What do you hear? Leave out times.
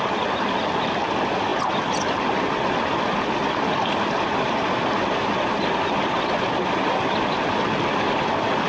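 Forest stream flowing steadily, a continuous rush of water, with a few faint, brief high bird chirps.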